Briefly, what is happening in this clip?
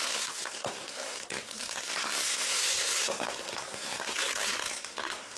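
Aerial fireworks bursting overhead: a steady run of sharp bangs and pops, with several waves of dense crackling from crackle-effect stars.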